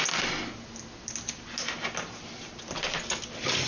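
Light, irregular clicks and short rustles of hands handling loose wire leads and a motor housing on a workbench.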